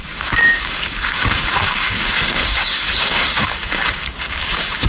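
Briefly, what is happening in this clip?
Steel T-post being levered out of the ground with an upside-down T-post driver.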